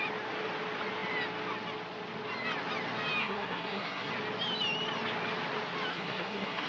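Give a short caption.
Gulls calling again and again over the steady drone of a shrimp cutter's engine.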